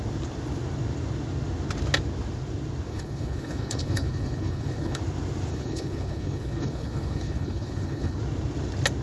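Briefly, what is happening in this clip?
Steady low rumble of a vehicle's engine and tyres heard from inside the cabin while driving on a rough, wet road, with a few sharp clicks and knocks as it goes.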